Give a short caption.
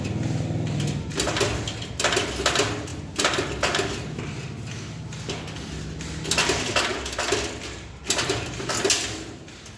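Stainless steel spot welder joining strips to the rims of slotted steel basket bowls: irregular clicks and clinks of the electrodes and steel parts, with a low hum in long stretches.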